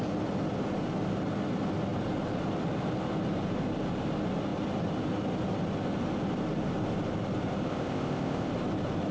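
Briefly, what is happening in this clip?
Steady roar of a Boeing 777-200 airliner in flight, heard from a cabin window seat.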